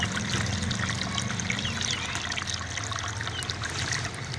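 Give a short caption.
Water pouring steadily from a hose into a plastic tub and splashing as ducklings swim in it, with short high peeps from the ducklings now and then.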